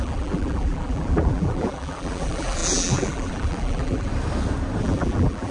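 Strong wind buffeting the microphone over the rush of rough sea breaking and spraying along a ferry's hull, with a brief sharper hiss about two and a half seconds in.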